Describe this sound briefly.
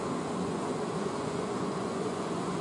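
Loaded open coal wagons of a long freight train rolling past.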